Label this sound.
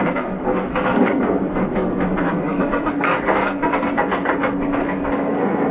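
industrial machinery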